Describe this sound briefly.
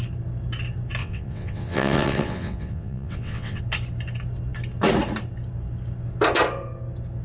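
Metal wire shopping carts clanking and rattling as they are pushed and nested into a row.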